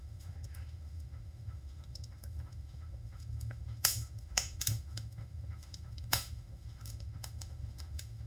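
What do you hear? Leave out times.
Wood fire of split logs crackling, with irregular sharp pops over a steady low rumble.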